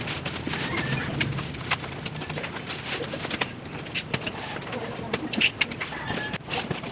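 Plastic bubble wrap rustling and crackling as it is pulled off cardboard boxes, with scattered sharp crackles and knocks as the boxes are handled.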